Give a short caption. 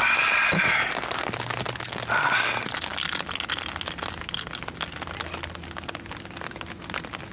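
Light rain dripping in a scattered patter of small ticks.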